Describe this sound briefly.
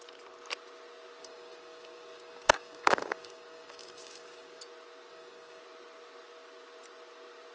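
Handling noises: a few light clicks and rattles.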